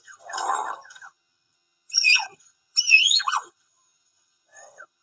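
Hill myna calling: a short lower-pitched call, then two loud whistled calls about a second apart, each swooping up and down in pitch and dropping steeply at the end.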